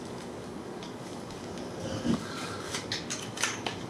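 Handling sounds as the splintered broken ends of a wooden broom handle are pressed and fitted together by hand on a steel workbench. Near the end comes a quick run of sharp little clicks and cracks.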